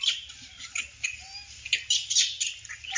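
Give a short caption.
Short high-pitched chirping calls.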